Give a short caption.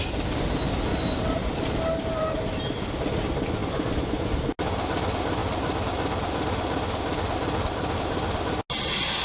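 A double-headed heritage train, Class 24 diesel and steam locomotive, gives a steady, heavy running noise.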